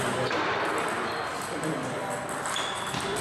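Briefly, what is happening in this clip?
Celluloid-style table tennis ball clicking off paddles and the table in rallies, each hit a sharp tick with a short ringing ping, over a steady babble of voices in the hall.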